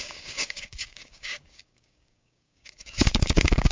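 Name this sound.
vegetation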